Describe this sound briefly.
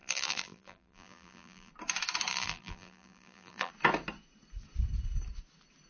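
Bursts of rapid ratchet clicking, five or six short strokes, as the crankshaft of a worn-out VW EA827 1.8 engine is turned over by hand.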